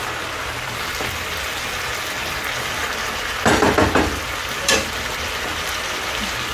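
Cabbage, carrots, green beans and peppers sizzling in a nonstick pan with a steady hiss as a wooden spatula stirs them. The spatula knocks against the pan in a quick cluster about three and a half seconds in, and once more a second later.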